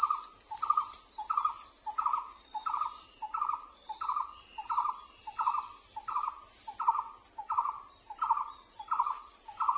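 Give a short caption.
Steady, high-pitched insect trill from crickets or similar singing insects.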